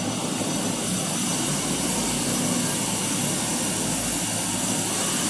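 A steady, even rushing noise, like a room fan or cooler running, with no strokes or breaks.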